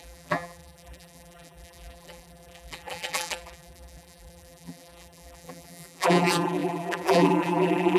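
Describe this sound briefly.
Drill press running and drilling into a steel block clamped in a machine vise.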